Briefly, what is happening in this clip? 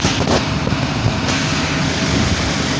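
Steady low mechanical hum.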